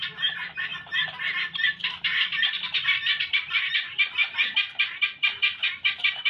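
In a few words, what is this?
guineafowl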